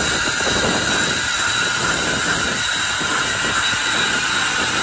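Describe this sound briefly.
A motor-driven blower running steadily at full power: a loud, even rush of air with a faint whine. It is blowing dust out of a tractor's paper air filter element.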